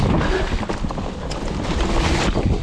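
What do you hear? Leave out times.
Mountain bike descending a dirt trail.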